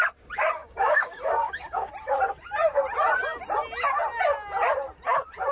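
Dogs barking, yipping and whining in quick succession, short high calls coming several times a second without a break and overlapping one another.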